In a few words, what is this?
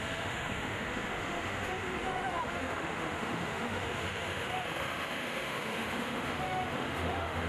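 tractor engine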